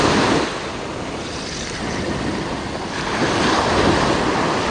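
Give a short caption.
Ocean surf breaking and washing up a sandy beach.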